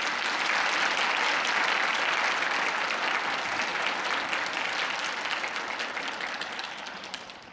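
Audience applauding, breaking out at once and dying away near the end.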